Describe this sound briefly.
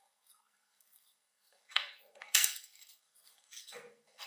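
Restored metal parts of a pneumatic nailer handled and set down on a wooden workbench: a string of light metallic clinks and knocks.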